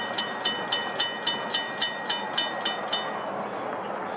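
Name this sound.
crossing bell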